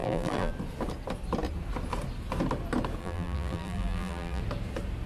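Hard plastic scooter body panel knocking against the metal frame as it is handled into place: a quick run of sharp knocks in the first second, then a few lighter ones.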